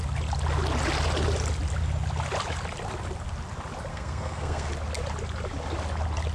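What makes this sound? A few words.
stream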